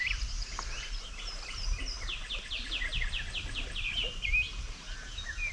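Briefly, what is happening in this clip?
Songbirds singing.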